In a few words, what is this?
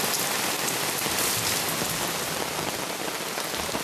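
rain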